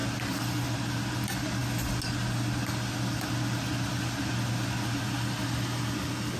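Metal spoon stirring mung bean soup in a stainless steel pot, clinking lightly against the pot a few times in the first half, over a steady low hum.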